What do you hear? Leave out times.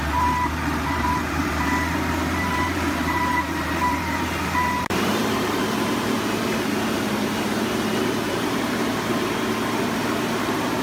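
Wheel loader's diesel engine running, pulling harder for stretches and easing in between.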